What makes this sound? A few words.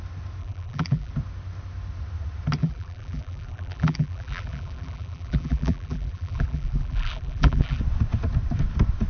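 computer keyboard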